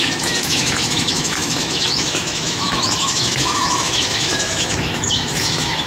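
Birds chirping in scattered short, high calls over faint steady background noise.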